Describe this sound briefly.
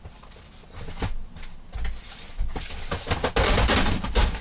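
Plastic rustling and crinkling with light knocks and clicks as things are set down and moved about on a shelf.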